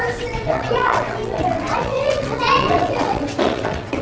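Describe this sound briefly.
A group of girls' voices chattering and calling out over one another, with a few sharp clicks along the way.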